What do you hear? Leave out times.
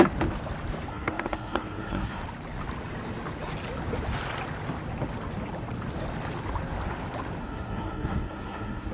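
Wind noise on the microphone and water rushing along the hull of a sailboat under way, a steady hiss.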